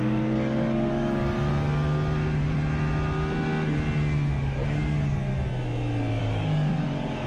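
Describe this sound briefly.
Sport motorcycle engines at track speed, heard from onboard: the revs climb hard and drop again and again through gear changes and corners.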